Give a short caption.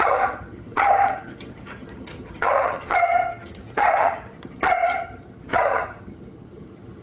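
Samoyed puppy barking repeatedly, often two barks close together.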